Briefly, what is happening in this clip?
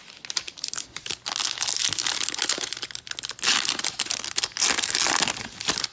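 A trading-card pack's foil wrapper being torn open and crinkled by hand.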